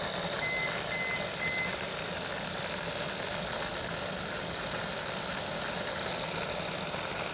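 Tamiya Mini 4WD car's small electric motor and gears whirring steadily with its wheels spinning on the rollers of a Tamiya Mini 4WD Speed Checker. Three short beeps from the checker about a second in start the timed run, and a single longer, higher beep around four seconds in signals that the measurement is finished.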